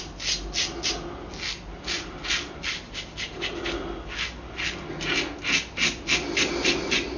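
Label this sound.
safety razor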